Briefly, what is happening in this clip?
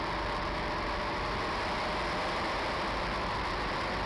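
Car engine and road noise heard inside the cabin while driving, loud and steady.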